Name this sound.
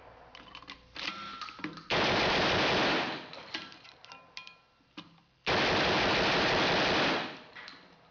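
machine gun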